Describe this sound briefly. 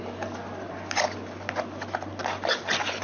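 Hands handling and opening a kraft cardboard box: scattered scrapes, taps and rustles of cardboard.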